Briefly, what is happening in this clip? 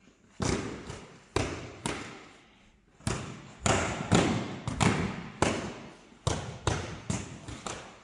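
Soft padded longswords striking each other and the fighters' padded armour.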